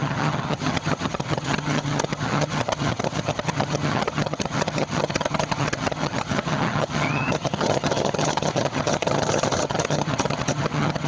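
Fireworks going off in a rapid, continuous barrage of bangs and crackles, many a second. A couple of short high whistles sound near the middle and near the end.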